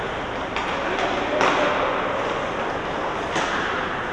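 Ice hockey play in an arena: a handful of sharp knocks and clacks of sticks, puck and boards, the loudest about one and a half seconds in, over a steady arena din.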